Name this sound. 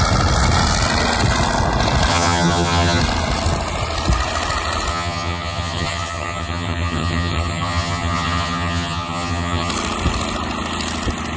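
crawler tractor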